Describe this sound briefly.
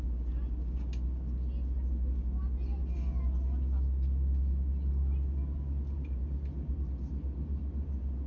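Airbus A330neo cabin noise heard from a window seat.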